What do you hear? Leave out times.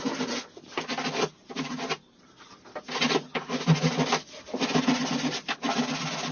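Small brush scrubbing wood polish into the carved grooves of a teak panel.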